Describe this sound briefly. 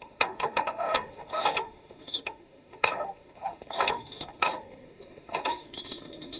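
Irregular clicking and ticking recorded underwater.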